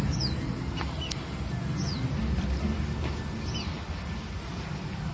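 A bird repeats a short, falling whistled call about every second and a half, four times. Underneath run a steady low rumble and a steady high-pitched hiss.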